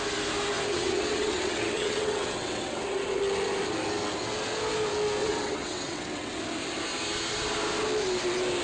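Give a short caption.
A pack of Sportsman stock cars racing on a short oval track, engine pitch repeatedly rising and falling as the cars accelerate and lift.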